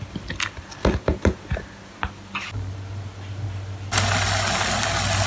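A metal spoon clinks and taps against a glass bowl of beaten egg mixture, with several sharp knocks in the first half. About three and a half seconds in, a steady sizzle of hot oil in a frying pan starts abruptly.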